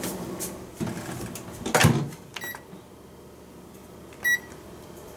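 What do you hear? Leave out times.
A few handling knocks.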